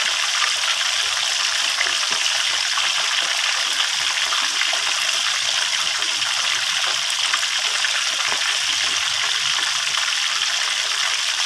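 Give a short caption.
Tulingan (bullet tuna) deep-frying in hot oil in a steel wok: a steady, dense sizzle of bubbling oil.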